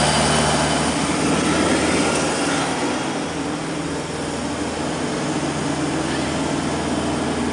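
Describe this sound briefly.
Kubota compact tractor's diesel engine running at a steady speed.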